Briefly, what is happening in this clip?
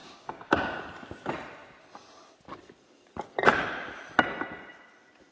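Footsteps on loose slate rubble.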